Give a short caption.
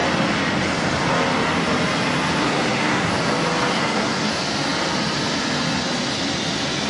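Electric belt sander running against a laminated wood surface, a steady grinding rush of sanding.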